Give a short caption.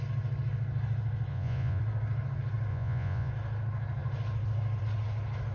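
Diesel-hauled freight train of tank wagons passing.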